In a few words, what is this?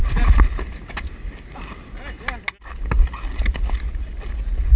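wind noise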